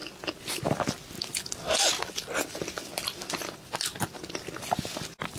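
Close-miked eating sounds: a person chewing and biting into a chocolate-glazed cake, with irregular wet mouth clicks and crunches and a louder crunch about one and a half seconds in.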